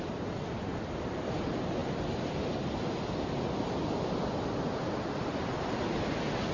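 Steady rushing road and wind noise inside a moving van.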